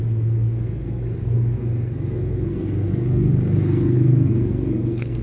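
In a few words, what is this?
rumble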